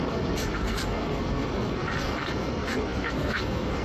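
Felt-tip marker writing on paper: a few short, faint squeaky strokes spread over a few seconds.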